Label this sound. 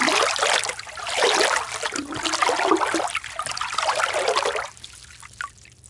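water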